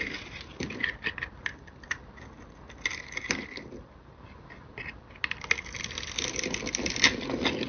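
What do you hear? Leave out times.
Crisp crunching and crackling of bar soap scored into tiny cubes as a snap-off utility knife blade slices the cubes off.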